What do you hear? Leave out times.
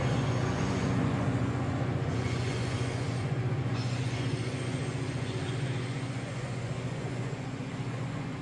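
C class diesel locomotive's engine working hard up a steep grade, a steady low drone that slowly fades as it pulls away, with the rumble of loaded container wagons rolling past on the rails.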